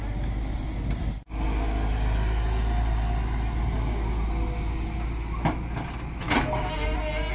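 Tata Hitachi EX200LC crawler excavator's diesel engine running steadily as it digs and swings, with two sharp knocks near the end. The sound cuts out for an instant about one and a half seconds in.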